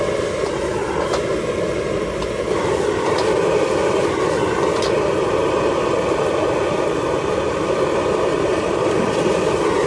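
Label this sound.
wok burner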